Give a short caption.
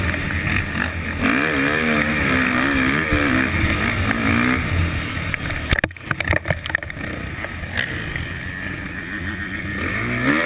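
Suzuki 450 motocross bike's single-cylinder four-stroke engine heard on board, its note climbing and falling again and again as the rider opens and closes the throttle around the track.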